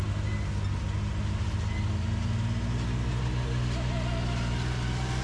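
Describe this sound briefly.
Side-by-side UTV engine running steadily while driving, with the hiss of wind and tyres over it.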